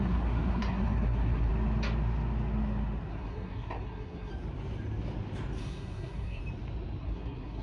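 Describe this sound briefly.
Hino FM1J truck's diesel engine running as the truck creeps forward and back.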